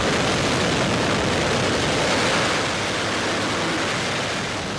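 Loud rushing wind of the airstream buffeting the microphone at a jump plane's open door in flight, covering the engine. It comes on suddenly, is loudest about halfway through and then eases a little.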